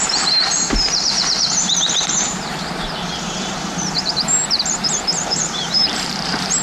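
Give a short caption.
A songbird singing.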